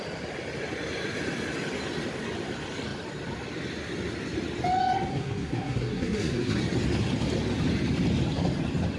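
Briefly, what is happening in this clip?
Ty42 steam locomotive and its train of old passenger carriages rolling past, the wheels clattering over the rail joints and the noise building as the train comes alongside. The locomotive's whistle sounds two short blasts.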